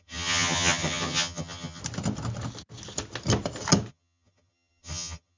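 Ural motorcycle cylinder being worked off its studs and piston by hand: metal scraping, rattling and clinking for about four seconds, then a single short scrape about five seconds in.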